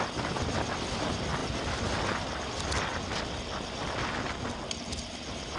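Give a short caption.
Bicycle riding noise: wind rushing over the microphone and tyres rolling on tarmac, with a few sharp clicks and rattles.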